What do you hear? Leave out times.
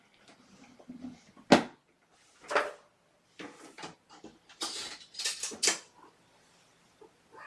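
Hard plastic pet carriers knocking and clattering as they are set down and handled.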